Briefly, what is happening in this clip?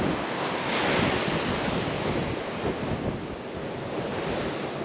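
Sea surf washing against the rocks with wind blowing across the microphone.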